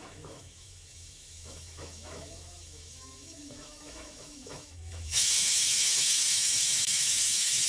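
Stovetop pressure cooker venting steam: a loud, steady hiss starts suddenly about five seconds in, holds for about three seconds and cuts off sharply. Before it there is only faint kitchen clatter.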